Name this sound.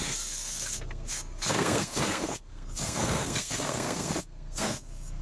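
compressed air hose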